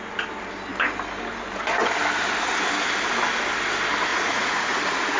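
Marinated goat meat going into a kadai of hot, nearly fried masala: a few light knocks, then a steady sizzle that starts about one and a half seconds in and holds.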